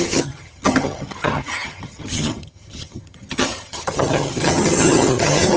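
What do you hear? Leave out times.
Handling noises: several sharp clicks and knocks as a kitchen bin's lid is worked.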